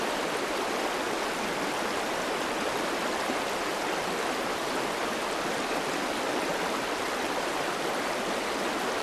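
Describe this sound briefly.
Mountain river cascading over boulders in small waterfalls and white-water rapids: a steady, even rush of fast water.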